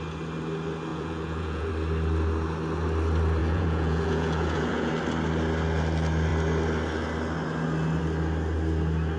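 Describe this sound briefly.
EGO battery-electric zero-turn mower running while mowing, a steady motor hum with the whir of the cutting blades.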